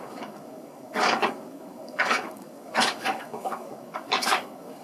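Brown paper bag crinkling and rustling in short, irregular bursts about once a second as a kitten scrambles around inside it.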